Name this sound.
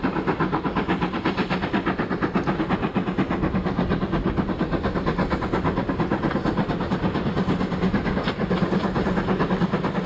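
steam locomotive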